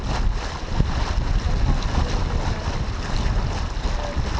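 Wind buffeting the microphone over the steady rush of water along the hull of a T-10 sailboat under sail.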